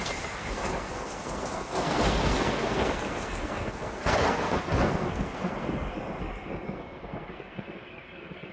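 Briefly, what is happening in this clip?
Thunderstorm.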